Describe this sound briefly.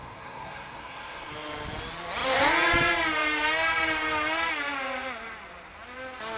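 Whine of an RC boat's Turnigy 2822 1400kV brushless motors spinning air propellers, rising and falling in pitch with the throttle.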